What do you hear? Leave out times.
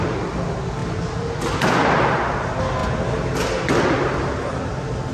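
Squash ball being hit with a racket and striking the court walls, several sharp cracks that ring and echo.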